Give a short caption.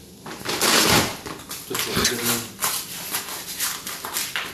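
Paper rustling and a fabric collection bag rustling as a dog noses into it and mouths scraps of waste paper.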